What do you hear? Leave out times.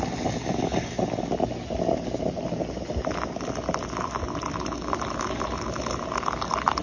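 A thin stream of amber liquid poured steadily into a mug, trickling into the rising liquid as the mug fills.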